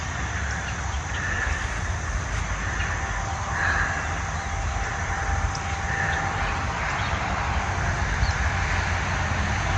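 Rural farm ambience: a steady low rumble, with a crow cawing a few times in the distance and a faint steady hum joining about halfway through.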